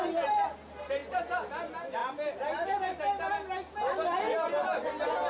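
Several voices talking and calling out over one another, with no single clear speaker.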